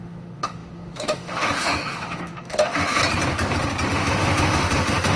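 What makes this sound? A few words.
golf cart engine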